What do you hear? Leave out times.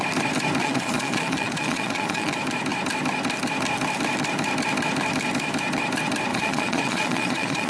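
CNC spring coiling machine running at production speed, coiling and cutting 0.6 mm wire springs at about 300 a minute: a steady, fast mechanical clatter with a constant whine.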